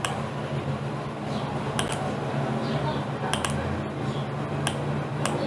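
Computer mouse clicking about seven times at irregular intervals, some clicks in quick pairs like a button pressed and released, over a steady low hum.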